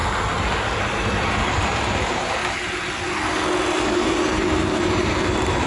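PIKO ICE 3 H0-scale model train running past on its track: a quiet, steady rolling whir with a faint motor hum that comes in about halfway through and fades near the end.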